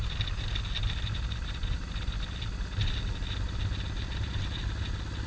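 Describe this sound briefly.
Motorcycle running at steady cruising speed on a winding road, its engine sound mixed with a continuous low rumble of wind noise.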